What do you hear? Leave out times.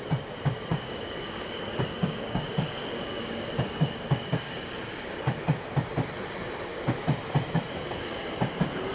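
Steady rumbling noise with a clickety-clack rhythm.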